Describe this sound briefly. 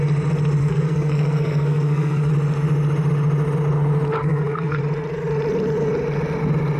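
Steady hum of a Hubsan H501S X4 quadcopter's brushless motors, heard from its own onboard camera.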